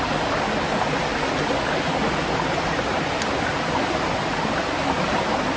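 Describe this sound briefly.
Steady rushing of flowing water from a forest stream, with a few short clicks now and then.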